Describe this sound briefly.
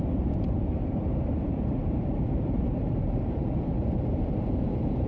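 Steady low rumble of highway driving: tyre and engine noise from a moving vehicle running alongside semi trucks, with no distinct events.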